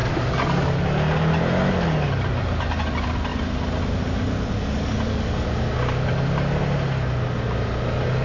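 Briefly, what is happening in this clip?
Can-Am side-by-side UTV engine running as it drives along a dirt trail, its note rising and falling as the speed changes.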